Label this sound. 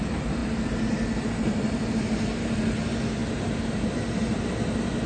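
rumble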